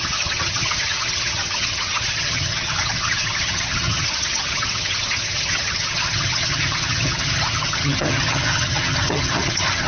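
Steady rushing of running water. A low thump comes about four seconds in, a low hum joins a couple of seconds later, and a few short sharp sounds come near the end.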